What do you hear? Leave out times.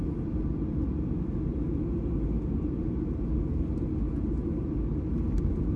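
Cabin noise inside a Boeing 737-800 taxiing after landing: a steady low rumble from its CFM56-7B engines at taxi power and the airframe rolling, heard from a window seat over the wing, with a faint steady whine above it.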